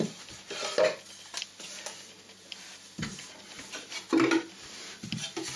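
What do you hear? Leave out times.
Polished cherry-wood toy parts and case pieces knocking and clattering as they are lifted and set down on a table: a dozen or so separate wooden knocks at irregular intervals, some in quick pairs.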